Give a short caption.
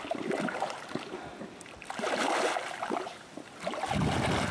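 Hooked blue catfish thrashing and splashing at the water's surface as it is reeled toward the net, in three bursts of splashing.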